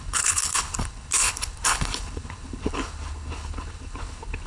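Biting into and chewing a slightly stale Voortman sugar-free lemon wafer: a few crisp crunches in the first two seconds, then fainter chewing.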